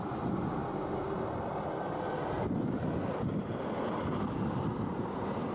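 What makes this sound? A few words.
fire engine siren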